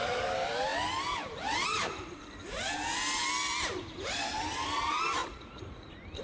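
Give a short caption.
Brushless motors and propellers of a six-cell five-inch FPV freestyle quadcopter whining, heard from the camera on board.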